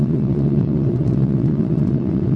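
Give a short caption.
Steady low cabin rumble of a Boeing 737-800 taxiing, its CFM56-7B engines at low taxi thrust, heard from inside the cabin by the wing.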